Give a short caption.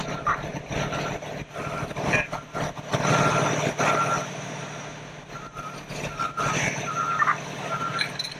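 A truck's backup alarm beeping over and over while its engine runs with a steady low hum, with scattered knocks and clatter. At the fire scene this is most likely a fire truck reversing.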